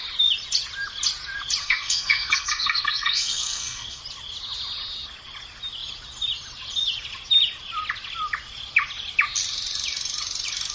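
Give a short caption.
Several small birds chirping and trilling in quick, repeated calls.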